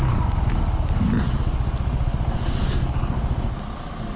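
Honda PCX 160 scooter's single-cylinder engine running at low riding speed, with a steady low rumble of wind on the microphone that eases off toward the end.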